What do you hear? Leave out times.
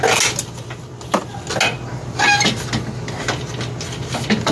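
Irregular knocks, clicks and rattles of a replacement radiator with plastic end tanks being forced into a tight spot in an engine bay, plastic and metal parts bumping together.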